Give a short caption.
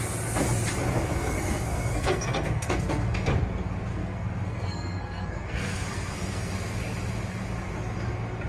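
Cab sound of a Hankyu 8000-series electric train around its departure.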